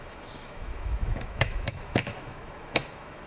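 Rotary range selector switch of an analog multitester clicking through its detents as it is set to the ×10 ohms range: four sharp, separate clicks in the second half, over light handling rustle.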